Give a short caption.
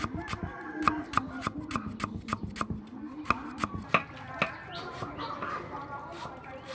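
A large cleaver slicing lemongrass on a wooden chopping board.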